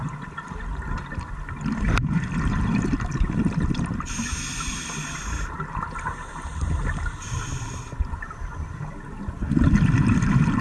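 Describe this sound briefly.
Scuba diver breathing through a regulator underwater.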